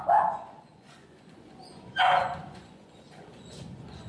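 A dog barking: two quick barks at the start and a single bark about two seconds later.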